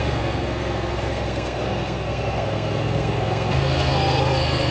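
Ducati motorcycle's twin-cylinder engine running steadily under way, with wind rush. About three and a half seconds in, the engine note gets stronger and a higher wavering whine joins it.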